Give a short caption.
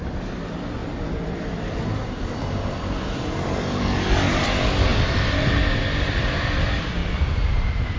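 Road traffic: motor vehicles running steadily in the street.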